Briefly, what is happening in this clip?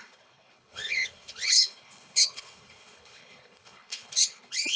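Caged cockatiels chirping: short, high calls, some in quick runs of several at a time, others single notes with a few rising sweeps, scattered throughout.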